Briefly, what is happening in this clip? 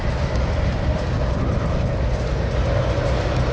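Freight train of ethanol tank cars rolling past: a steady, loud rumble of steel wheels on rail with a rapid run of clicks.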